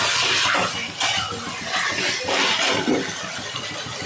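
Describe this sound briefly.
Silicone spatula stirring and scraping boiled potatoes and tomato masala around a kadai.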